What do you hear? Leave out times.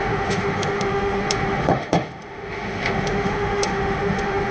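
Steady ventilation hum of an indoor shooting range with light clicks of 9 mm cartridges being pressed into a SIG P210 pistol magazine.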